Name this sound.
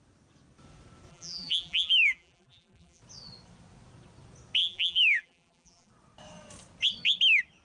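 bulbul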